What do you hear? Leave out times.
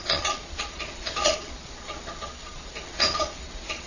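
Bialaddin T10 paraffin pressure lamp being pumped up by hand.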